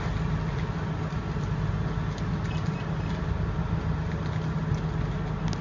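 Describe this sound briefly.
Fire engine's engine running steadily to drive its hose pump: a constant low drone, with wind rumbling on the microphone and faint distant voices now and then.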